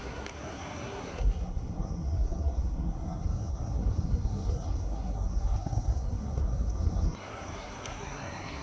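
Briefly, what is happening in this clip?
Outdoor ambience: background noise with a steady high-pitched hum and a few faint short bird calls.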